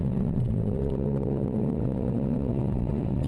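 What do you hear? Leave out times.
Porsche 911 Turbo (997) twin-turbo flat-six heard from inside the cabin while lapping a race track, with tyre and road rumble underneath. The engine note rises in pitch several times as the car accelerates.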